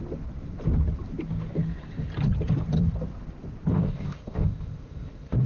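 Choppy sea slapping against a small boat's hull in irregular heavy thumps, over a low rumble of wind on the microphone.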